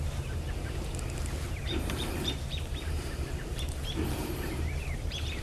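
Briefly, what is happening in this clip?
Small birds chirping off and on over a steady low background hum.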